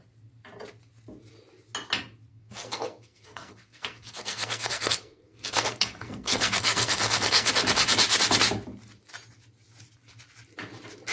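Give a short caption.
Hand file rasping on a spring-steel knife blank in fast back-and-forth strokes.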